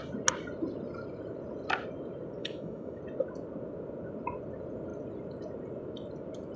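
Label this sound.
shell tapping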